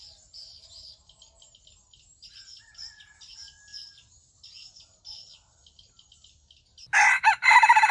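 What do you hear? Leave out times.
Red junglefowl rooster crowing.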